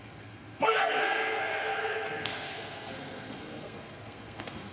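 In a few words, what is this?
shout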